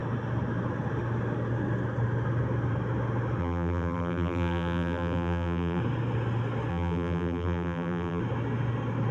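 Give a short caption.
New Holland Clayson 8070 combine harvester running steadily as it cuts and threshes wheat: a constant low drone.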